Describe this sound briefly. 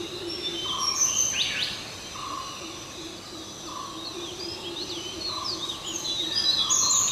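Several wild birds calling in forest.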